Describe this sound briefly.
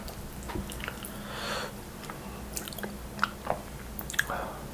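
Close-miked chewing of stir-fried kimchi and tofu, with short wet mouth sounds and light clicks throughout.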